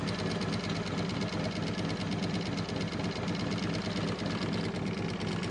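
Harley-Davidson Electra Glide's air-cooled V-twin idling steadily. The owner says it has a slight engine tick that he thinks is probably a loose cam.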